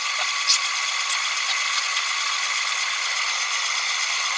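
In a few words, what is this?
forge blower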